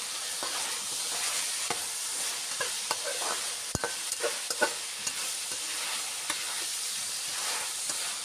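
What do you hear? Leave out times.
Chicken pieces sizzling in hot oil in a wok, with a steady hiss.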